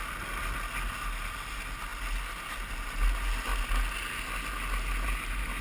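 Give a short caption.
Drift trike rolling and sliding downhill on asphalt, its hard plastic rear wheels giving a steady hiss, with a few brief knocks from bumps. Wind buffets the microphone throughout.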